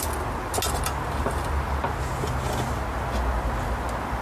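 A few light clicks and taps from handling a steel tape measure and a sheet of glass on a manual tile cutter. The sharpest click comes at the very start, another follows under a second in, and a fainter one about two seconds in, over a faint low hum.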